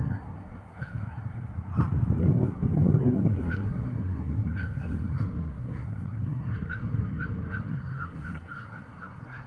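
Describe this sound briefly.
Canada geese calling with short, repeated honks from the flock.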